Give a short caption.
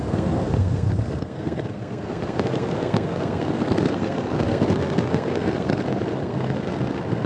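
Bajaj Pulsar NS160 single-cylinder motorcycle on the move: the engine running under wind rushing over the microphone.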